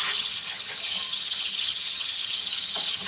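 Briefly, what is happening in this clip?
Beef entrecote steak sizzling in hot foaming butter in a stainless steel frying pan while the butter is spooned over it to baste it. A steady high sizzle with frequent short pops and crackles throughout.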